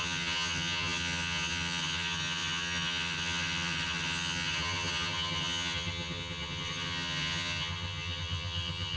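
Vintage snowmobile's two-stroke engine running under the rider, heard from the seat. About halfway through the throttle eases off and the engine drops to a slower, lower putter as the sled rolls in.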